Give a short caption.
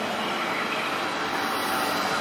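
Electric tram moving along the platform, steady rolling noise with a faint high whine held throughout.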